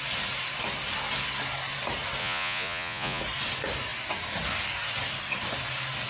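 Cubed boneless chicken sizzling steadily as it is sautéed in oil with spices, stirred with a wooden spatula. The spatula scrapes the pan and knocks against it a few times, loudest just before four seconds in.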